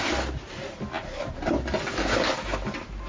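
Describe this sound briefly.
Small cardboard parcel being opened by hand: flaps pulled and the cardboard rustling and scraping, with several sharp knocks.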